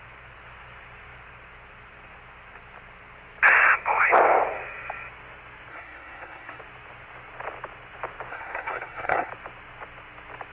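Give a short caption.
Apollo lunar-surface radio downlink carrying an open channel: a steady hiss with faint hum and a thin high tone.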